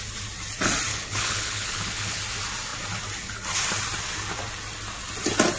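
Banana-leaf parcel of small fish sizzling steadily in a hot clay pan, with a few sharper crackling scrapes as the charred leaf is lifted, turned and unwrapped.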